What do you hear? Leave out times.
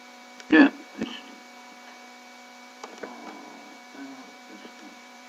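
Steady electrical hum on the microphone line, several even tones held throughout, with a few short bursts breaking in.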